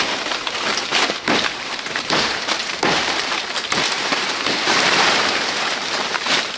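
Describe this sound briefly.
Footsteps crunching through dry leaf litter and undergrowth, with sharp cracks and snaps of twigs.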